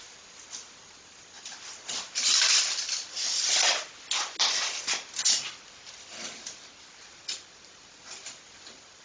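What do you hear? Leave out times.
Short, irregular scrapes, scratches and clinks of hand tools working on a flat steel bar as it is measured and marked out on a workbench. They come in clusters of a few strokes, with quiet gaps between.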